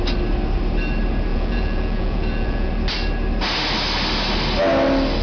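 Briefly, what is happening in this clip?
Diesel locomotive No. 710's engine running steadily while the locomotive moves slowly, heard from its outside walkway.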